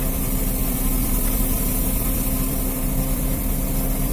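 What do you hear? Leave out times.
A small fishing boat's engine running steadily with a constant low hum while the longline is hauled in over the line hauler.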